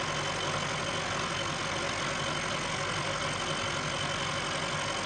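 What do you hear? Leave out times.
Vertical milling machine running a 3/4-inch end mill along the edge of a cast iron straight edge, making a steady mechanical running sound.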